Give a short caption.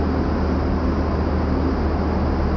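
Vertical wind tunnel running with skydivers airborne: a steady rush of air from the tunnel's fans, with a low hum underneath.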